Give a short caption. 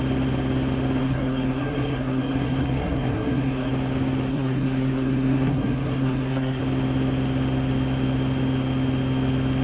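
Rotorway experimental kit helicopter in flight, heard from inside its cockpit: a steady low drone of engine and rotor. It holds even throughout, with one strong low hum and its overtones.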